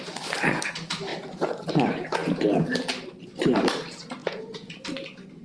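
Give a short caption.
Sheets of paper rustling and being shuffled on a table, a run of crackles.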